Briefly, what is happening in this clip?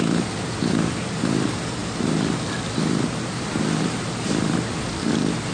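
Flame point Siamese cat purring steadily close up.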